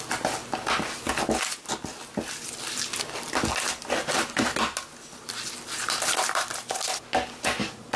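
Hands kneading and stretching clear slime mixed with water-soaked instant snow: a run of irregular crackles and sticky clicks as the slime is pressed and pulled apart.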